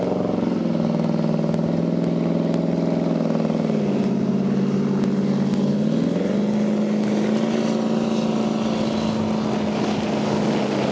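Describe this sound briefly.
Jet boat engines running hard and revving through slalom turns, the engine pitch dropping and climbing again several times as the throttle comes off and back on.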